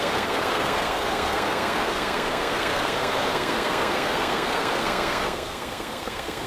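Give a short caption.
Very heavy rain pouring down onto a camping tarp in a dense, steady hiss.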